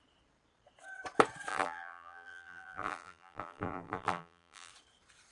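A rooster crowing once in the background, one long held call, over a string of sharp knocks and clicks from hands handling the TV set and its power cable.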